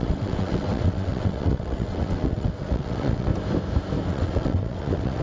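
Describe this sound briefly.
Wind buffeting a handlebar-mounted camera's microphone on a moving Honda Vario 125 scooter, over the running of its single-cylinder engine and tyre noise at cruising speed.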